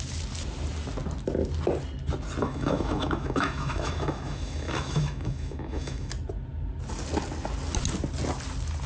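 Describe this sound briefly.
Cardboard packaging being opened and unpacked by hand: paper wrapping rustling and tearing, and cardboard inserts sliding and scraping, broken by sharp knocks.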